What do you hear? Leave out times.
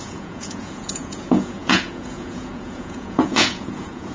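Metal and magnetic parts of a fidget slider clicking against each other as they are pulled apart by hand. The clicks are sharp and come at irregular moments.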